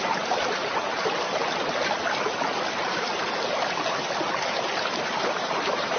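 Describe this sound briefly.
Running water in a stream, babbling steadily without a break.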